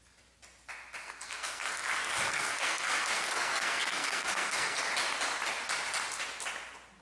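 Audience applauding. It starts about half a second in, holds steady, and dies away near the end.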